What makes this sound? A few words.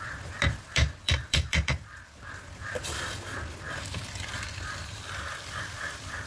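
hammering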